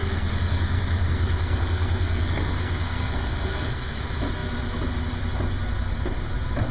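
Steady low drone of the research vessel Knorr's engines and machinery inside the ship. A few light footsteps on stairs come through from about four and a half seconds in.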